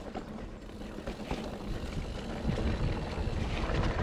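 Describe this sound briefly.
GT Sanction enduro mountain bike descending a rough trail: wind rumbling on the chest-mounted camera's microphone, tyres on dirt and rock, and many quick clicks and knocks from the bike rattling over bumps.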